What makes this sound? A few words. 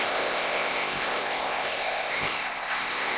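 impact wrench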